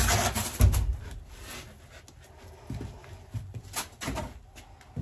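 A rotten wooden floor panel being pulled up and handled in a boat's hull: two loud knocks with scraping in the first second, then a few lighter thumps and footsteps.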